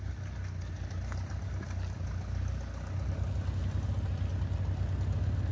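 Half-track tractor's engine running under load as it drags a chained log through brush, a steady low pulsing that grows louder about halfway through.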